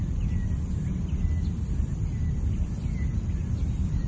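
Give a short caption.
Wind buffeting the microphone as a steady low rumble.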